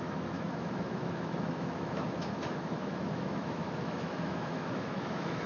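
Steady low rumbling background noise, with a few faint ticks over it.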